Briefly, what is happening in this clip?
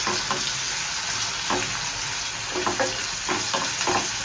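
Sliced onions sizzling in hot oil in a kadhai, with a wooden spatula scraping and tapping against the pan now and then as they are stirred.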